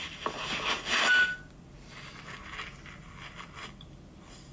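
Telephone line noise while a call is put through: a brief crackle of static, a short single beep about a second in, then faint line hiss.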